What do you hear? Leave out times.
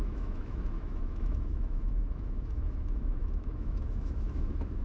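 Car driving through snowy city streets: a steady low engine and road rumble.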